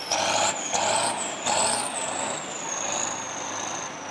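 Kirovets K-700A articulated tractor's 240 hp diesel engine working hard on a pulling run. A high whine rises and falls over it, with a few surges in the first two seconds, then the engine settles to a steadier, slightly fading note as the tractor draws away.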